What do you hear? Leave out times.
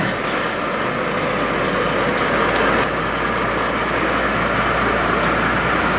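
2000 Kenworth W900 semi's diesel engine running with a low rumble as it pulls a trailer slowly across the lot.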